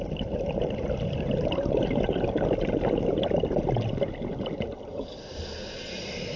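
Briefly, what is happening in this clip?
A scuba diver breathing through a regulator underwater.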